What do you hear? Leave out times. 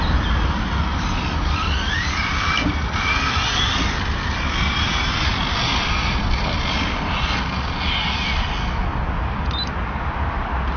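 Electric motor of a Serpent SRX8 GTe 1/8-scale RC car whining, rising and falling in pitch over and over as it speeds up and slows through the corners.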